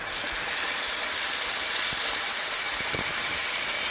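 Beef burger patty sizzling in hot oil in a frying pan, a steady hiss that sets in just after the start.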